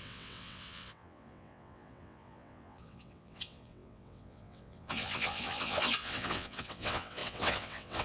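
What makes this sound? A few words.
frying oil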